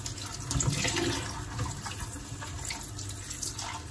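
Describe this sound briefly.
Kitchen tap running water into a colander of strawberries.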